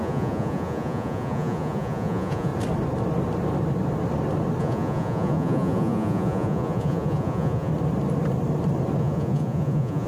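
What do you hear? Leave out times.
2012 Ford Fiesta driving with little acceleration, heard from the dashboard inside the cabin: a steady low engine hum under road and tyre noise.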